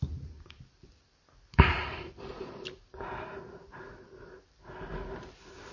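A sharp thump about one and a half seconds in, then a man breathing heavily close to the microphone, with faint handling noise from a wooden sliding door being pushed open by hand.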